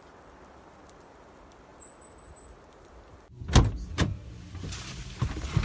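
A faint steady outdoor hiss, then about three seconds in two loud thumps followed by a run of knocks and rustling as a person gets into a car and settles into the driver's seat.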